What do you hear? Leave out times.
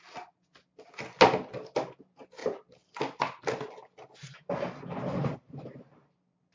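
Hands opening a box of hockey card packs: an uneven run of paper rustling, crinkling wrappers and short tearing rips as the filler sheet and packs are pulled out and handled.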